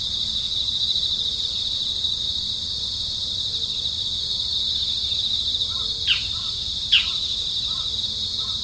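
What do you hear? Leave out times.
A steady high insect drone.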